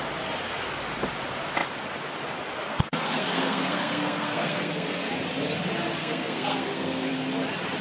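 Busy city street ambience: steady traffic noise with indistinct chatter from passers-by. The sound breaks off abruptly about two and a half seconds in and resumes slightly louder.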